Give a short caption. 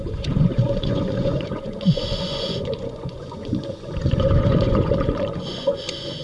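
Scuba regulator breathing heard underwater: a short hiss on each inhale and a low rumble of exhaled bubbles, repeating over several slow breaths.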